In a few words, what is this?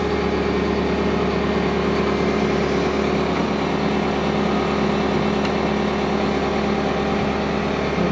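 excavator engine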